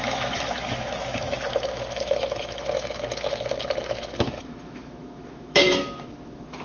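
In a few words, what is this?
pouring water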